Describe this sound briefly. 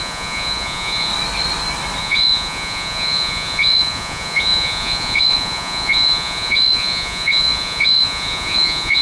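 Rainforest wildlife chorus.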